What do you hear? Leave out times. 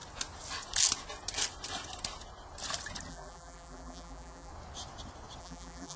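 A boxer dog pawing and splashing in a stone water trough as it fishes for a ball, giving irregular splashes and sloshes.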